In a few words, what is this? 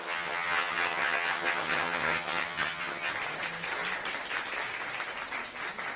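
audience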